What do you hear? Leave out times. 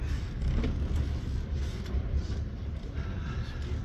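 Train rolling slowly with a steady low rumble and scattered clicks and clanks.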